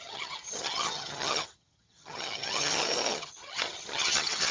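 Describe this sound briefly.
Axial SCX10 Deadbolt RC rock crawler's electric motor and geared drivetrain whining in irregular stop-and-start bursts as the truck crawls over rocks.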